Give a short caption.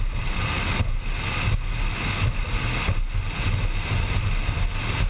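Performance powerboat running steadily at speed: a loud, constant engine drone mixed with a rush of wind and water noise.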